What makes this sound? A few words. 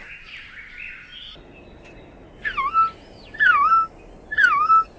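bird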